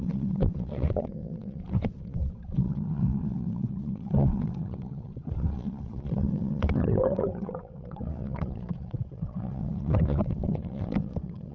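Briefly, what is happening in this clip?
Muffled underwater sound picked up by a phone microphone held below the sea surface: water sloshing and gurgling against the phone, with irregular low rumbling and scattered knocks.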